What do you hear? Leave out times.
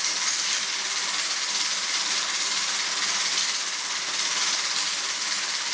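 35 mm film projector running: a steady mechanical whir under an even hiss, with a thin steady tone through it.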